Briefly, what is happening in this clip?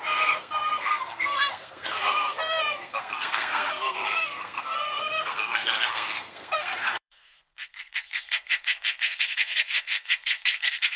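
Bird calls in three abruptly cut sections. First a flock of flamingos honking, goose-like and overlapping.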